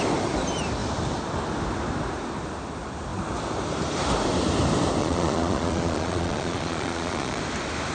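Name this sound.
ocean waves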